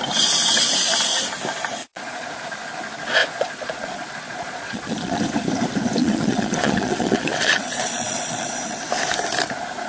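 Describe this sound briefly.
Scuba diver's regulator breathing heard underwater through the camera housing.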